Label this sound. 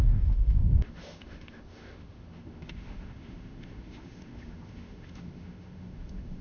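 wind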